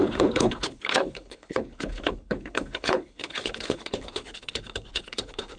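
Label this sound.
bamboo splitting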